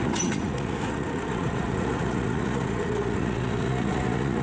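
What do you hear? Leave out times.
Yanmar mini excavator's diesel engine running under hydraulic load as it levers itself on its boom and tracks between a flatbed truck's steel deck and the ground, the engine pitch shifting as the hydraulics work. Several sharp metal clanks from the tracks and bucket striking the deck, with a wheel loader's engine also running.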